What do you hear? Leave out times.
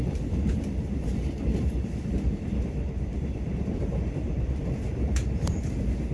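Mugunghwa-ho passenger train running at speed: a steady low rumble of wheels on the track, with scattered light clicks.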